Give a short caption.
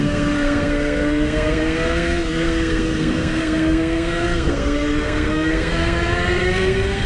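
2012 Kawasaki ZX-6R's inline-four engine running as the bike is ridden, its pitch rising and falling with the throttle several times.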